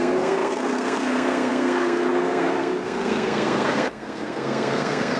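Race car engine running hard as a sedan laps a dirt speedway track, a steady pitched drone that rises slightly early on and fades a little about three seconds in. The sound drops out abruptly about four seconds in and then comes back.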